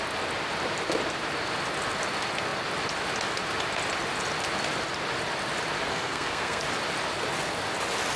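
A flour-dusted beef steak frying in olive oil in a pan: a steady sizzle, with a few light clicks about a half, three and three and a half seconds in.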